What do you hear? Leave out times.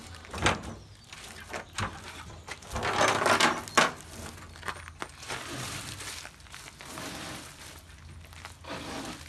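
Knocks and clunks as a Land Rover bonnet panel is tipped up and shifted on its stand, with packaging rustling.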